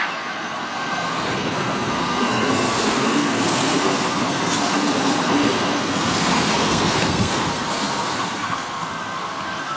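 Kintetsu commuter electric train passing close at speed: a steady rush of wheels on rail and running gear that builds to its loudest in the middle and eases off near the end.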